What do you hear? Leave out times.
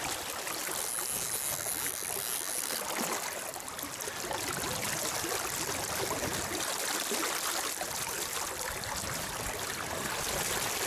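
Steady rush of flowing river water around a fishing boat.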